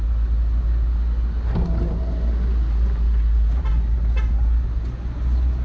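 Suzuki Samurai's engine and road noise heard from inside the cabin while driving, a steady low rumble.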